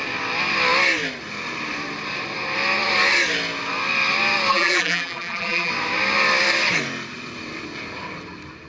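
410 sprint cars' V8 engines passing the flag stand at speed one after another as they take the checkered flag, each car's engine note swelling and gliding down in pitch as it goes by, several times in the first seven seconds. About nine seconds in the sound switches to a steady low drone of sprint cars rolling slowly in a pack.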